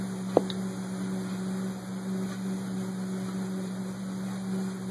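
Steady low electrical hum, with a single sharp click about half a second in: a key tap on the iPad's on-screen keyboard as the search is entered.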